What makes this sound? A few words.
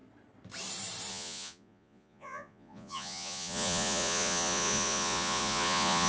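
cordless drill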